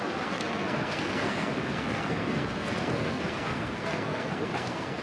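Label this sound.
wind and waves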